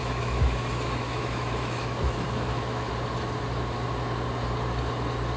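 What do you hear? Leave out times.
Steady electric motor hum and whir from a motor-driven kinetic sound installation, with a constant low drone, a faint steady high tone and a few soft low knocks.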